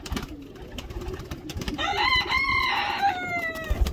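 A rooster crowing once, starting about two seconds in: a cock-a-doodle-doo of about two seconds that rises at the start and ends on a long falling note. A few light knocks and rustles come before it.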